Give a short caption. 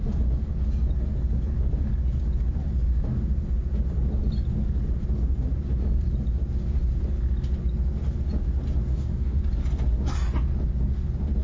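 Passenger train running on the rails, heard from inside the car: a steady low rumble of wheels and carriage.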